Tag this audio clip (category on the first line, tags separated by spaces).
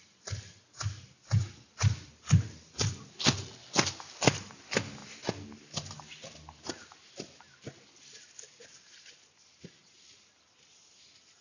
Sound effects > Human sounds and actions
angry forest leaves passing-by rustle walking